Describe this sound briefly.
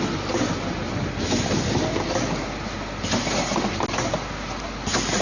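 Model CP-50A automatic turntable cartoning machine running.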